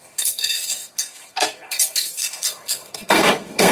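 Metal rotisserie spit parts clinking and knocking against each other and on a stone countertop as they are fitted together and set down, with a few louder clanks near the end.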